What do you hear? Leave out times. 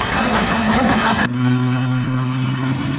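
Diesel engine of heavy earthmoving machinery running steadily under load, with scattered metallic clanks and rattles.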